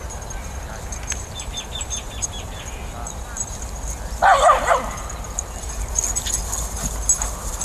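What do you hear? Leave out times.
Dogs playing rough together on grass.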